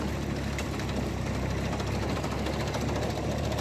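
Fordson Dexta tractor's engine running steadily at a constant speed.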